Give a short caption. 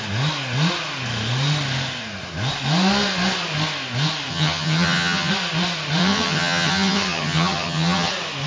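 A small two-stroke engine, most likely a chainsaw, is revved over and over.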